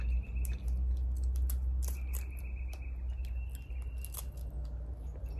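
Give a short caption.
Cooked Dungeness crab shell clicking and crackling as meat is picked from it by hand.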